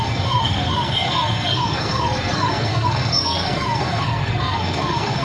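A 108 ambulance's siren wails in a quick falling sweep that repeats about two and a half times a second. Under it is the steady hum of engines in a traffic jam.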